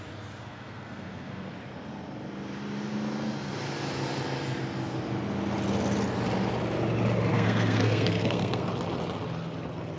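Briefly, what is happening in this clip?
Big-block V8 engines of 1963 Ford Galaxie 500 race cars, Ford 427 (7.0-litre), driving by on a winding climb. They accelerate and ease off several times.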